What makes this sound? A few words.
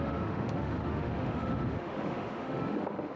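traffic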